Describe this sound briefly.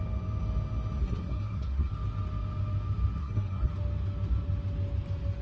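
Inside the cabin of an Embraer E190 jet rolling along the runway after landing: a loud, steady low rumble from the wheels and airframe under the whine of its CF34 engines.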